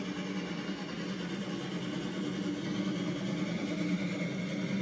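Battery-powered toy locomotive's small electric motor whirring steadily as it pulls wagons along wooden track, with the wheels rolling on the wood.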